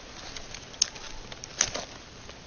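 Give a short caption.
Rustling and scraping as sticks and kindling are handled at a small stick fire lay on snow.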